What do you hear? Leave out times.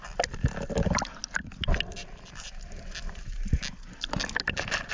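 Water splashing and sloshing around swimming divers, with many irregular clicks and knocks.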